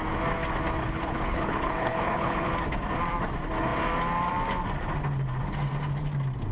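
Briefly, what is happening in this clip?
Rally car engine heard from inside the cabin, running hard at high revs on a dirt stage. Its pitch drops and climbs again at several gear changes, over a steady rush of tyres and gravel.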